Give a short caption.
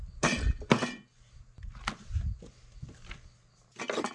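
Aerosol spray-paint can blasts lit into flame.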